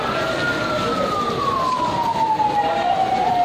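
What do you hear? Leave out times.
Fire truck siren wailing.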